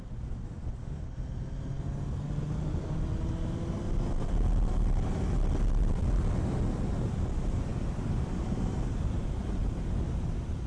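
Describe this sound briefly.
Kawasaki ZX-9R's inline-four engine pulling hard under acceleration.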